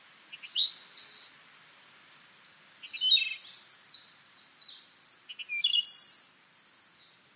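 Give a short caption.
A songbird singing.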